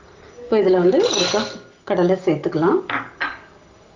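Raw peanuts poured into a glass mixing bowl, a short rattling pour about a second in, with a voice talking over it.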